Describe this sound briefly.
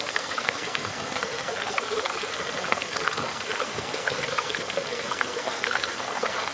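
Water rushing and splashing steadily over a small waterfall, a dense babbling with no break.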